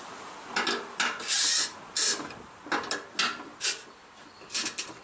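Metal hand tools being handled and clinking together: a run of sharp clicks, clinks and short scraping rattles, busiest between about a half and three and a half seconds in.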